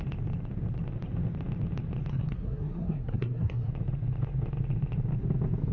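SpaceX Falcon Heavy rocket's 27 Merlin engines heard from the ground during ascent: a deep, steady rumble with sharp crackling pops running through it, growing slightly louder toward the end.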